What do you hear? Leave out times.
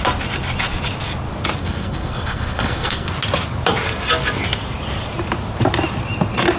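Hand scrubbing of a soapy car alloy wheel with a microfiber wash mitt and a small detail brush, with many irregular sharp clicks and taps.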